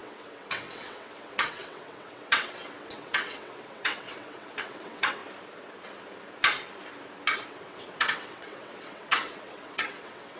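A metal spoon and fork clinking and scraping against a plate, about twenty sharp irregular strikes, gathering the last of the rice off the plate.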